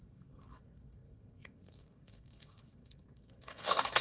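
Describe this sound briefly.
A handful of metal lock picks clicking faintly against each other as they are handled.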